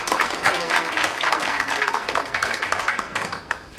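A small group of people applauding with dense, irregular hand claps that thin out and die away near the end.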